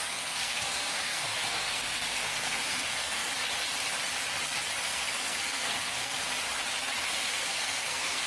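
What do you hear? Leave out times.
Chicken livers and water spinach sizzling steadily in a hot metal wok during a stir-fry.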